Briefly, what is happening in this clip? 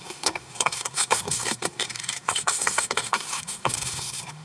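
Deck mud (sand-cement dry-pack mortar) being packed and screeded by hand: a level and trowel scrape across the gritty bed in uneven strokes, with sharp taps and clicks of metal tools on the mortar.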